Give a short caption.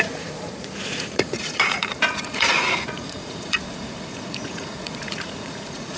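Metal ladle clinking and knocking against an aluminium cooking pot while pork is lifted from the boiling water.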